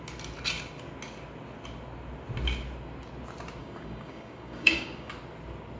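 Resin statue parts being handled and fitted together: a few light clicks and knocks of hard pieces against each other, the sharpest about four and a half seconds in.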